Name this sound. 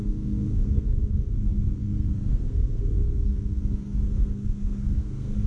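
lawn mower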